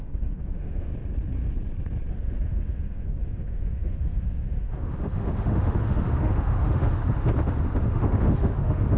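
Wind buffeting a microphone mounted on the outside of a moving vehicle, over the vehicle's steady low rumble. About halfway through, the wind noise turns louder and hissier.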